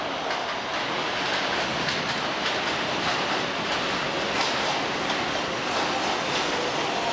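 An R142A subway train running into an elevated station, a steady rumble with its wheels clicking over the rail joints. Near the end a faint whining tone comes in, falling slightly in pitch, as the train slows to stop.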